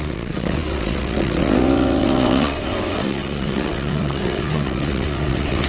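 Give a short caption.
Yamaha 250F four-stroke single-cylinder dirt bike engine under hard riding, revs repeatedly rising and falling as the throttle is worked and gears change.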